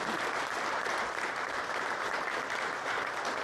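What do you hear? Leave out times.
Audience applauding, many hands clapping.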